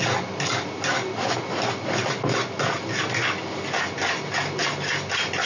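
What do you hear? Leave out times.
A fork whisking pancake batter in a bowl.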